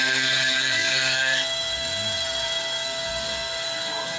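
Eleksmill desktop CNC mill running its job: the spindle motor gives a steady whine, a loud hiss over it cuts off about one and a half seconds in, and faint low rising and falling tones follow as the stepper motors drive the cutter in a spiral through the air before it reaches the workpiece.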